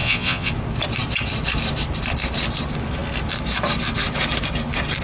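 Curved-blade X-Acto knife cutting 1/16-inch sticky-back foam around a hole in a clear plastic case: faint, irregular small clicks and scratches as the blade works its way around.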